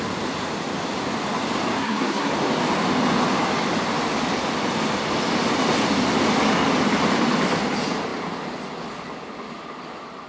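Freight train wagons rolling past on the track, a steady rumble of wheels on rail that fades away from about seven and a half seconds in as the last cars recede.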